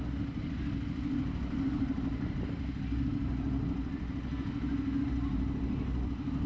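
Motorcycle engine running steadily at a constant speed, a loud low drone with no revving.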